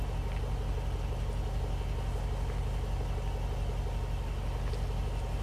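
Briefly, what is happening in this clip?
A vehicle engine idling, a low, steady hum that holds the same pitch and level throughout.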